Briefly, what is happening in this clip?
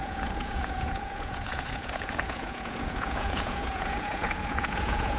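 Electric skateboard rolling over rough off-road ground: a steady low rumble with a constant crackle of small clicks from the wheels on grit and gravel.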